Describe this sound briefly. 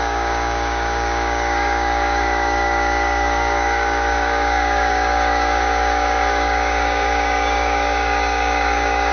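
Small portable air compressor running steadily, its motor and pump building up pressure in the tank toward about 100 psi. It makes a steady, pitched mechanical hum.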